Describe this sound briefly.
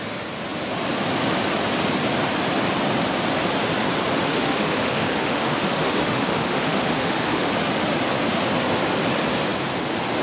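A waterfall's steady rushing roar.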